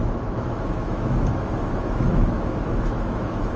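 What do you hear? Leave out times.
Steady road and engine rumble heard from inside a moving car's cabin, with tyre hiss and no sharp pop.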